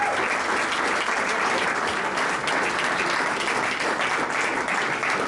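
Audience in a room applauding, a steady dense clapping.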